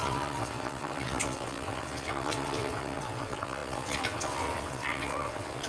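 Wooden spoon stirring thick tomato meat sauce in a stainless steel pot: wet squelching with scattered light clicks, over a steady low hum.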